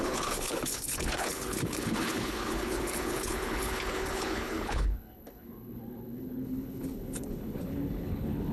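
Clicks and rattles of a car door opening and someone climbing out, then the car door slamming shut about four and a half seconds in. After the slam the sound is muffled inside the closed cabin, leaving a quiet low hum.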